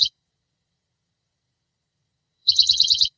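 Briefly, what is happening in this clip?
Bird-like chirping trill.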